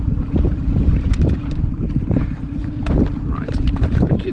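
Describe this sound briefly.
Wind buffeting the microphone on a small inflatable boat at sea: a dense, steady low rumble with a constant low hum underneath. Scattered small clicks and knocks come from fishing tackle being handled.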